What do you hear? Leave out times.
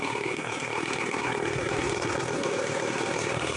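Stihl chainsaw running at part throttle.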